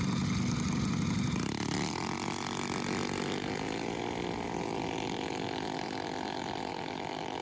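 Two junior dragsters' single-cylinder engines running loudly at the start line, then launching side by side about one and a half seconds in and pulling away down the road, their sound slowly fading as they go.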